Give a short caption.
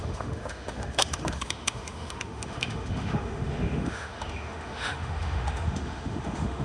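Skateboard on concrete: a steady low rolling rumble.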